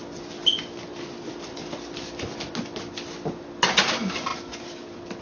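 A foil-lined metal baking sheet of cookie dough being put into an oven: a sharp clank about half a second in, light knocks, then a burst of metal rattling about three and a half seconds in as the pan slides onto the oven rack. A steady low hum runs underneath.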